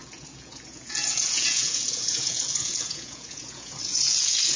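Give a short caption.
Battered squirrel pieces deep-frying in hot oil in a cast-iron skillet.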